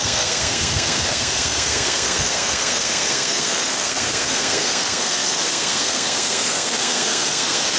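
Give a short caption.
Torrential typhoon rain pouring steadily on leaves and ground, a dense even hiss.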